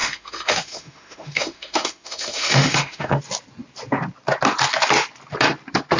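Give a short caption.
A box of trading cards being opened and its wrapped packs pulled out and stacked: irregular crinkling and tearing of wrapping, in uneven bursts.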